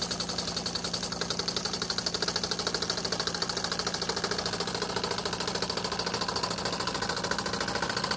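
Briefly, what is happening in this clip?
Toy stationary steam engine running steadily, beating fast and evenly over a steady low hum, with its belts and line shaft turning small model workshop machines.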